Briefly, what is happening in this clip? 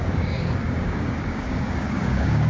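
Street traffic noise, with a car approaching and passing close by.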